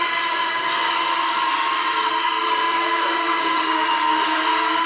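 A small ducted-fan quadcopter's four electric motors and propellers running with a steady, high-pitched whine made of several pitches at once, wavering slightly as the throttle shifts.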